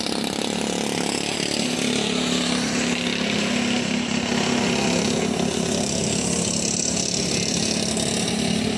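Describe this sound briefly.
Engines of several racing lawn mowers running steadily at racing speed as they lap the track.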